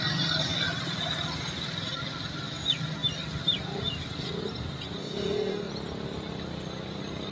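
Low steady hum of motorcycle and motor-rickshaw traffic on the bridge road. A few short, sharp high chirps come about two and a half to three and a half seconds in.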